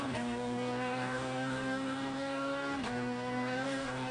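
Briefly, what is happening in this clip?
Renault Clio R3 Max rally car's four-cylinder engine, heard from inside the cabin, running at high revs with its pitch held nearly steady.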